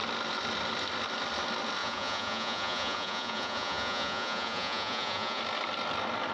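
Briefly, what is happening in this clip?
Electric meat grinder running steadily, its auger turning and crushing lemons dropped into the hopper.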